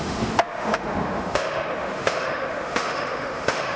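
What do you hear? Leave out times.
Hammer striking a car's steel frame rail while it is held under pull by a frame-straightening tower's chain, to relieve stress in the metal.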